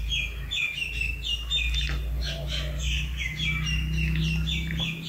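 Small bird chirping over and over, a quick run of short falling notes at about three a second, faint, over a low steady hum.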